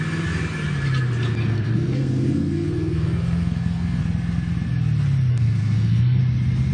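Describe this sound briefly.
Off-road 4x4's engine working along a rough track, its revs falling and rising several times.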